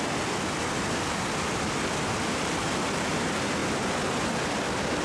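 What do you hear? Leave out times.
Loud, steady rush of white water pouring over rock in the Katashina River gorge at Fukiware Falls.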